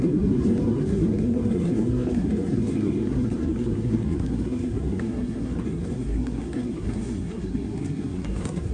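Boeing 737 on its landing roll, heard from inside the cabin: a loud, steady, deep rumble from the engines and the wheels on the runway. It grows gradually quieter as the jet slows down.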